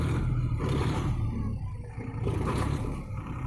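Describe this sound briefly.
John Deere tractor's diesel engine running quietly.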